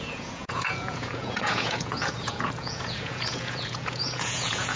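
A metal ladle clinks against a metal cooking pot a few times while soup is stirred, with small birds giving short falling chirps throughout. Near the end there is a brief splashing hiss of liquid being poured into the pot.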